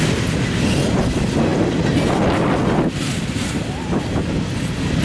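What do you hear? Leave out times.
Freight train cars, covered steel-coil cars and gondolas, rolling past: a steady rumble of steel wheels on rail with clickety-clack over the rail joints and a few brief high wheel squeals.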